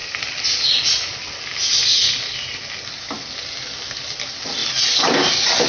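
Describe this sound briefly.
Steel spoon stirring and scraping prawn gravy in a black iron kadai.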